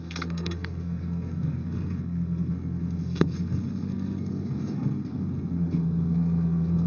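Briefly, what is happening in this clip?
A steady low engine hum.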